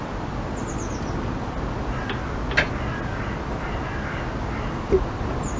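Two short, sharp metallic clicks about two seconds apart, from pliers working a shaft key into its slot on a Mercury four-stroke outboard, over a steady low outdoor background. Quick high descending bird chirps come twice, faintly.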